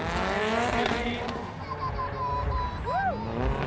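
Drift car's engine revving, rising in pitch as it slides, then a long wavering tire squeal through the middle and a short rising-and-falling squeal about three seconds in.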